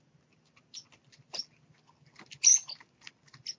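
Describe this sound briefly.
Small caged pet parrots chirping.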